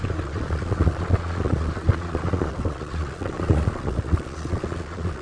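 Car rolling slowly over a snow-covered road, heard from inside the cabin: a low rumble with dense crackling from the tyres on the snow, easing off near the end.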